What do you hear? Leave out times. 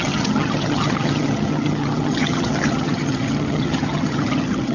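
Steady drone of a passing boat's diesel engine with water lapping.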